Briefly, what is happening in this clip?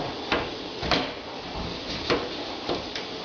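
Glass cooktop being set into a benchtop cutout and shifted into place.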